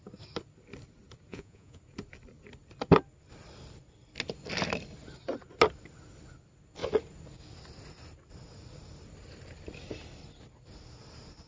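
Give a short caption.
Scattered knocks and clatters as a round plastic bee feeder is lifted off a wooden hive inner cover and tools are handled.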